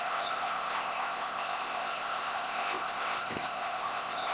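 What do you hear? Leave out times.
Rice combine harvester's engine running steadily at a constant speed.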